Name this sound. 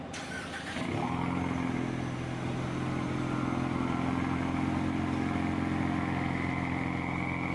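car exhaust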